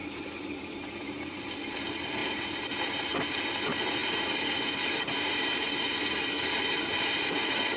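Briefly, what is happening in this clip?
Power drill with a twist bit boring through a steel angle-iron flange, the motor running and the bit cutting into the steel.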